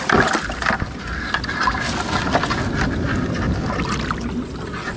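Shallow river water sloshing and splashing as someone works at a plastic bucket standing in it, with two sharp knocks in the first second from the wooden catching stick striking the bucket.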